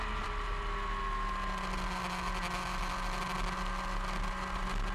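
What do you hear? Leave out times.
Onboard sound of a motorcycle engine at speed on a race track, its note rising and falling through the corners, over steady rushing wind noise.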